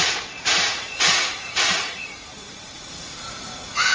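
Steam locomotive C56 160 working: four sharp exhaust chuffs about half a second apart, which stop about two seconds in. Near the end its steam whistle sounds, a tone that swoops up and then slowly sags in pitch.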